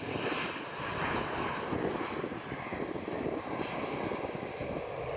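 Airbus A319-111's CFM56 jet engines running at low power as the airliner rolls out on the runway after landing, a steady jet noise.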